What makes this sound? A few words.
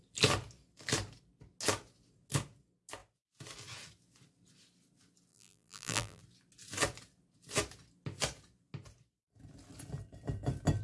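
knife chopping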